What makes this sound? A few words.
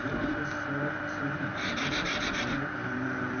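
file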